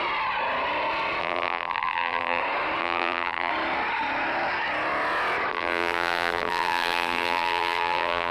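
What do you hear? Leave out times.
Chevrolet Silverado pickup doing donuts, engine held at high revs that rise and fall, with its rear tyres screeching continuously.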